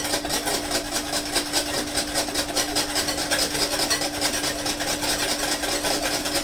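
Wire balloon whisk beating double cream by hand in a glass bowl, rapid even scraping and swishing strokes as the wires brush the glass; the cream is thickening as it whips.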